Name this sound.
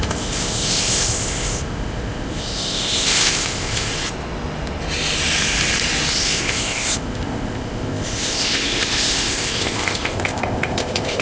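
plastic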